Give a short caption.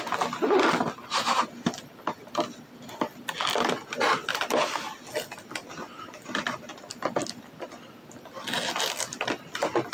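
Cardboard and plastic toy packaging of a Beyblade single pack being handled and torn open: scattered clicks and crinkles.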